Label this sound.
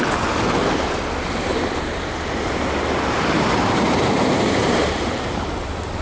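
ocean waves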